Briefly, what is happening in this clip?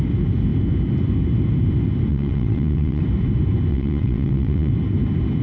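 Steady cabin noise inside an airliner in flight: a dense, even low rumble of rushing air and engines, with a few faint steady whining tones above it.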